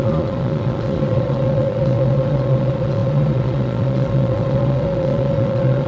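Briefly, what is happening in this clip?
Steady drone of an Airbus A320-family airliner's jet engines and rushing air heard inside the cabin while climbing out after takeoff: a low hum and a steady higher whine over a broad rush, unchanging throughout.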